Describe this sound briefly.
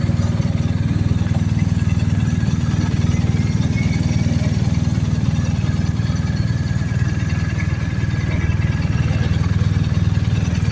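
BMW R 1250 GS Adventure's 1254 cc boxer twin engine idling steadily, with no revving.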